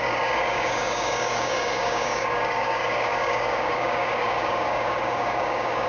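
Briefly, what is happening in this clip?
Benchtop belt-and-disc sander running steadily while a wooden spatula is pressed against the moving sanding belt, the wood rasping on the abrasive as it is taken down.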